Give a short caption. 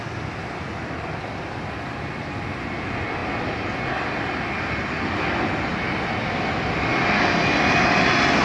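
Twin-engine jet airliner on landing approach passing low overhead.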